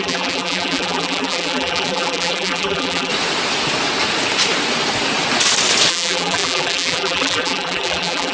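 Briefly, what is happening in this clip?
A steady hiss.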